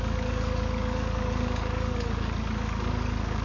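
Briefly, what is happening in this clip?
Tractor's 3-cylinder Perkins diesel engine running steadily under way.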